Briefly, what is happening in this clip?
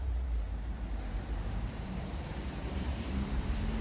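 Road traffic on a village street over a steady low rumble.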